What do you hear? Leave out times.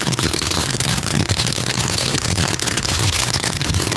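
Black Cat 'Tropical Thunder' firework cake firing.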